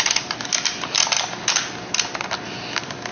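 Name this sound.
camera rewind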